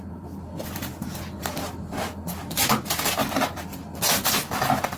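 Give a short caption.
Kitchen handling noise.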